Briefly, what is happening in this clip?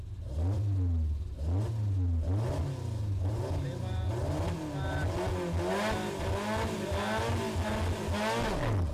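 Suzuki Jimny rally car's engine, heard loud from inside the cabin.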